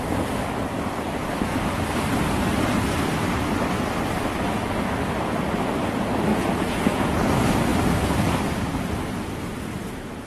Daren Township, Taitung County - Sound of the waves
In the circular stone shore, The weather is very hot
Zoom H2n MS +XY